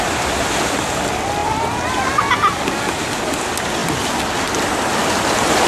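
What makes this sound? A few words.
ocean surf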